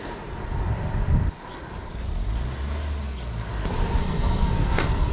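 Low engine rumble of a motor vehicle. It breaks off abruptly about a second in, then comes back steadily, with a single click near the end.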